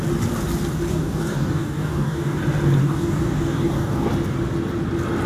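Canal tour boat's engine running steadily, heard from aboard as a constant low hum with a steady drone over it.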